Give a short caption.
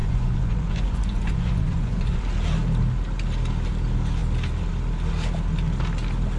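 Sailboat's engine running steadily, with scattered clicks and rattles from the rigging and sail hardware as the jib is hoisted.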